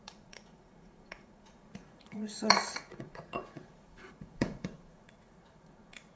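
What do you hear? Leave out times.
A spatula and small glass dishes clinking and scraping against a glass mixing bowl while a soy-sauce mixture is stirred and sauce is scraped in.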